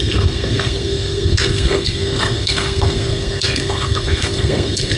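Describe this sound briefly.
Close-up eating sounds: a person biting and chewing boiled buffalo skin and fresh cucumber, with many small crisp crunches and wet mouth clicks at an irregular pace.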